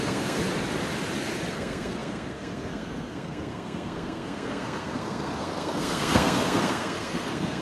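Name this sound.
sea waves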